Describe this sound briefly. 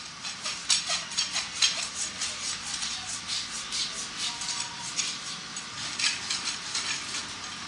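Steady hammering.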